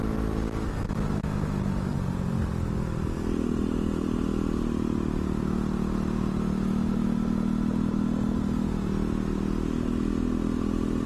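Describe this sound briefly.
KTM Duke single-cylinder motorcycle engine running under way at cruising speed, heard from the rider's seat with road and wind noise.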